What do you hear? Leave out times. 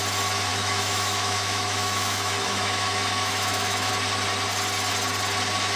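Metal lathe running at a steady speed with a cast crankcase and its fixture bolted to the faceplate.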